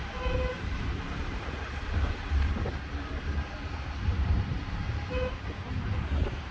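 Auto-rickshaw engine running with road and wind noise while riding in traffic. Two short vehicle horn toots, one about half a second in and another about five seconds later.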